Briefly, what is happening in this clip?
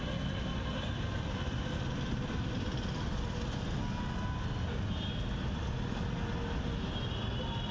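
Steady low rumble of a moving vehicle in city traffic, heard from on board, with faint high-pitched tones coming and going now and then.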